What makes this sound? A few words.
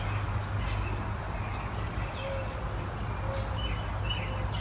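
bird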